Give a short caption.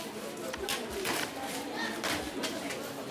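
People talking in a room.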